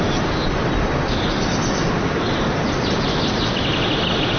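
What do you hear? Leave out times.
Rainforest ambience: a steady hiss of background noise.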